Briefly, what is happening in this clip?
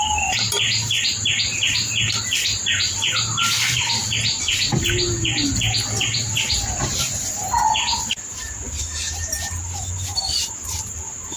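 Several birds chirping and calling.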